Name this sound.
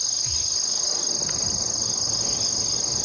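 cricket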